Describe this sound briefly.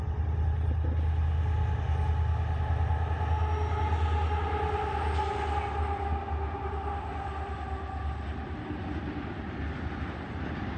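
Twin EMD WDG-4 and WDG-4D diesel locomotives, 16-cylinder two-stroke engines, working hard up a gradient as they pass, their engine drone dropping in pitch.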